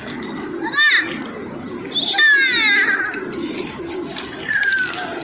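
A small child's high-pitched squeals, two short calls about one and two and a half seconds in, over a steady low murmur.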